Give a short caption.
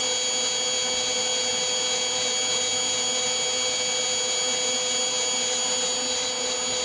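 Electric hot-air blower of a homemade roaster running steadily: a constant rushing with several steady whining tones over it.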